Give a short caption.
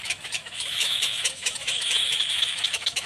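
Cormorant chicks at the nest giving a rattling begging chatter: fast trains of sharp clicks in repeated bursts over a steady hoarse hiss.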